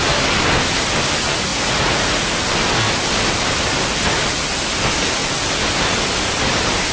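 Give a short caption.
Loud, steady static hiss like white noise, even and unchanging, strongest in the high range, with no other sound in it.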